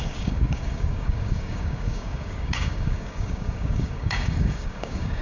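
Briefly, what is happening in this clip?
Steel spoon mixing mashed potato filling in a metal pot, scraping through it and knocking against the pot's side in three sharp clinks. A steady low rumble runs underneath.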